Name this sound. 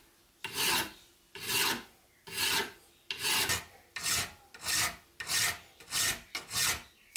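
hand file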